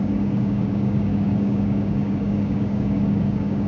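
Steady low hum with a faint hiss underneath, unchanging throughout: background room tone with no distinct event.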